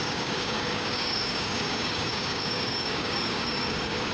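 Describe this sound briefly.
Aluminium extrusion press line running: a loud, steady rush of industrial machinery with a steady hum and a high whine over it.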